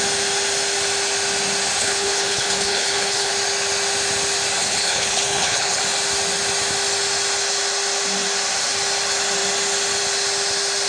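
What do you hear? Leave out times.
CNC router spindle running steadily with a high whine, its bit cutting a relief pattern into a wooden panel with a continuous hiss of cutting.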